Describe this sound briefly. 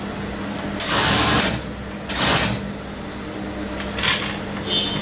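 Industrial four-thread overlock machine stitching in about nine short stop-start runs.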